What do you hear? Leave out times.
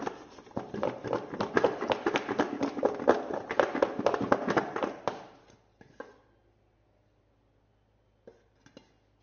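Potato slices and flour being shaken by hand in a lidded metal bowl.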